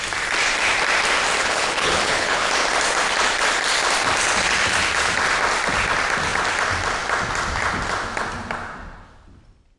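Audience applauding in a concert hall: many hands clapping together, starting suddenly and dying away over the last second or so.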